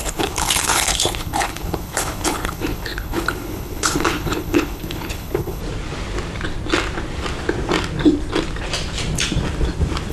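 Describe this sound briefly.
A person chewing and biting crispy fried food, with many sharp crunches close to the microphone.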